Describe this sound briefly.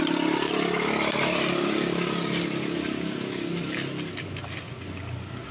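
Motor vehicles passing on the road, their engine noise swelling and fading.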